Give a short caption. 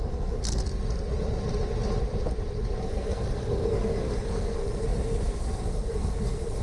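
Steady, loud wind rush and rumble on a GoPro microphone on a racing bicycle at speed, with a few faint clicks.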